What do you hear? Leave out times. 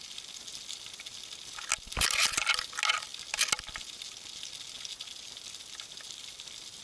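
Underwater crackling.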